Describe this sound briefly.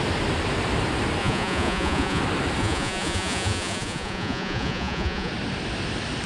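Water rushing steadily over the cascades of the Krka waterfalls, a dense, even noise.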